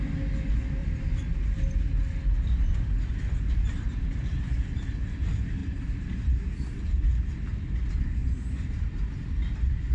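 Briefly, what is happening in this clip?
Freight train of covered wagons rolling past behind ŽFBH class 441 electric locomotives: a steady deep rumble of steel wheels on rail, with uneven knocks as the wagons cross rail joints.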